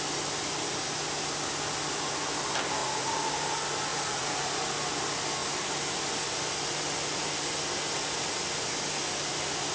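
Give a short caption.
Hitachi Seiki HG630 horizontal machining center running: a steady hum and hiss from the machine, with faint whines rising and falling as the axis drives move the spindle head.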